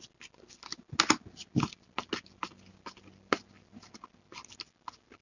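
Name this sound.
trading cards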